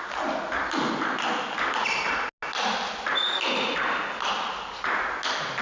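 Table tennis rally: a celluloid/plastic ball struck by rackets and bouncing on the table, a quick run of sharp clicks about two to three a second.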